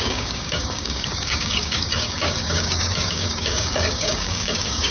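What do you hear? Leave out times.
Takoyaki batter sizzling steadily in a multi-well takoyaki plate. Frequent light clicks and scrapes come from a metal pick against the plate as the batter is cut between the wells and the balls are turned.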